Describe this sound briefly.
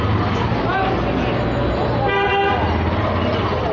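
Street traffic running steadily with vehicle horns honking.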